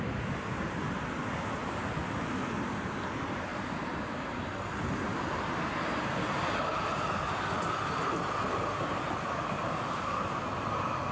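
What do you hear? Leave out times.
Articulated city trams passing along a street amid car traffic.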